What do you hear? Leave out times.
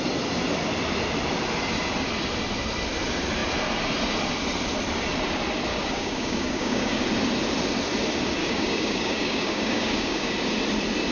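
A level-crossing warning bell rings steadily as a freight train comes near.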